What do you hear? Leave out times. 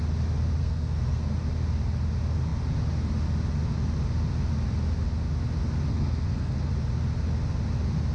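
Steady drone of a Piper Warrior II's four-cylinder Lycoming engine and propeller in cruise, heard from inside the cabin.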